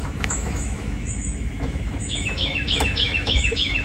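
A small bird chirping in the background: a run of repeated high notes, about four a second, through the second half, with fainter high chirps before it. A couple of faint clicks from the wiring work.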